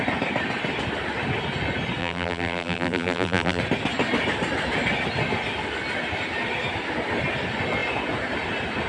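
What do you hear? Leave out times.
WAP-4 electric locomotive and its LHB coaches passing at high speed.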